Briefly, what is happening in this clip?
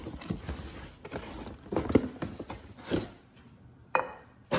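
Cardboard boxes of Villeroy & Boch porcelain Christmas plates being handled, slid and set down on a table: repeated knocks and scrapes of cardboard, with the dishes inside clinking a few times.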